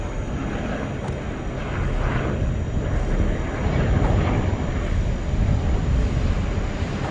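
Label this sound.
helicopter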